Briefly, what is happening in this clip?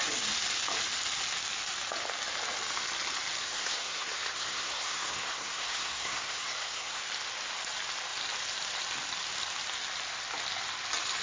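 Chopped vegetables sizzling in hot oil in a kadai while a metal spoon stirs them, with scattered clinks and scrapes of the spoon against the pan over a steady frying hiss.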